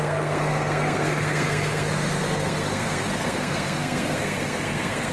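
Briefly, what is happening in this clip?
Karnavati Unik I rotary tablet compression machine running steadily: a constant motor hum with an even mechanical whirr and rattle over it.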